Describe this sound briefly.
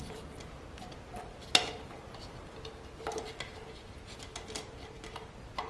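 Thin plastic cup being handled while a rubber band is threaded through a hole in its rim and knotted: scattered small clicks and taps of the plastic.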